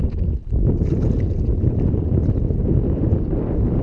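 Wind buffeting the camera microphone, a steady low rumble with a brief lull about half a second in.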